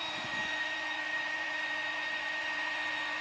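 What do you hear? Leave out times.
Electric air pump running steadily with a constant whine, slowly inflating an inflatable boat.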